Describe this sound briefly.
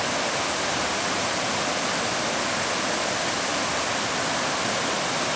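Whitewater of a spring-fed river rushing and splashing over rocks in a small cascade, a steady, even rush.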